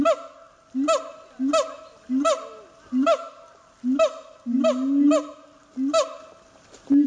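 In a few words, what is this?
siamang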